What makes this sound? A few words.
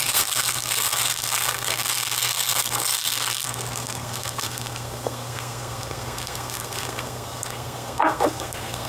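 plastic bag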